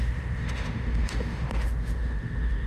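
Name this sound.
puppy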